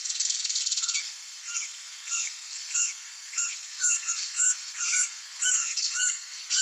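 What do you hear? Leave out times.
Bird calls.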